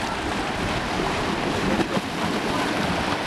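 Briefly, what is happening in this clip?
Small lake waves lapping and splashing among shoreline boulders, a steady wash of moving water.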